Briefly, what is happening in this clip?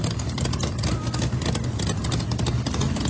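Pro Mod drag car engines idling loudly with a choppy, lumpy beat while staged.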